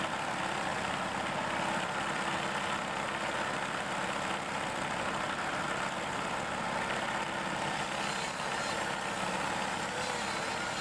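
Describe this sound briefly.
A belt-driven table-saw arbor runs steadily while bandsaw blade teeth are ground against its spinning disc, giving a continuous grinding hiss.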